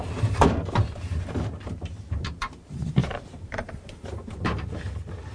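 Refrigerator crisper-drawer cover being slid out of its shelf rails by hand, with scattered light plastic clicks, knocks and scrapes.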